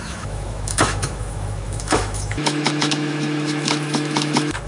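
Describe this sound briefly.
Kitchen knife slicing green onion on a wooden cutting board: a run of quick, light taps of the blade against the board.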